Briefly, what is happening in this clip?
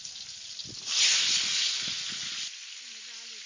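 Pointed gourds frying in hot oil in a metal karahi, a steady sizzle.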